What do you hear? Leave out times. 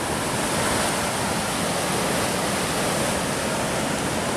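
Sea surf breaking and churning against a rocky shore: a loud, steady rush of water with slight swells and no distinct breaks.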